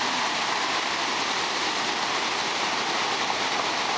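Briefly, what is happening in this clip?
Water pouring over a stepped concrete weir, a cascade of several low drops, making a steady, even rush.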